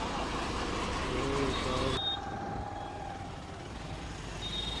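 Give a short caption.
Road traffic in a slow jam of lorries and a tractor: engines running with a steady low rumble, and several vehicle horns tooting.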